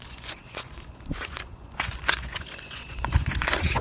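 Footsteps and scattered knocks close to a phone microphone lying on the ground, as a person walks up to it and moves about beside it. Heavier low thumps come about a second in and again near the end.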